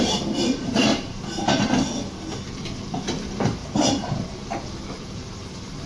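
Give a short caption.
Dishes and kitchen utensils knocking and clinking against each other in a quick irregular series.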